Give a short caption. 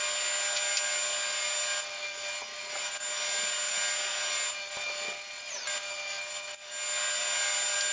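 Table saw running while a board clamped upright in a homemade jig is pushed through the blade, cutting bridle joints in Brazilian cherry.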